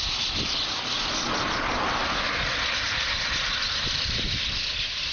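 A huge flock of small birds calling all at once, blending into a steady, dense hiss.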